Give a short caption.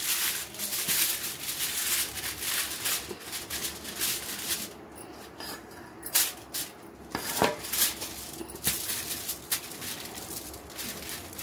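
Aluminium foil being pulled off its roll and pressed flat by hand over a cardboard disc, crinkling and rustling with many irregular sharp crackles.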